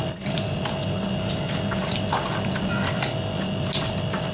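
Hands squishing and rubbing wet masala marinade into raw chicken pieces in a steel bowl: faint soft squelches and small ticks, with one sharp click near four seconds in. A faint steady hum runs underneath.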